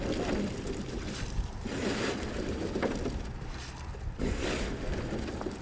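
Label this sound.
crawfish scooping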